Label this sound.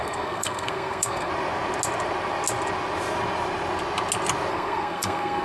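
computer keyboard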